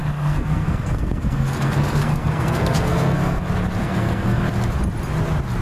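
A motor vehicle's engine humming steadily, a low tone that wavers slightly in pitch, over footsteps rustling through dry fallen leaves.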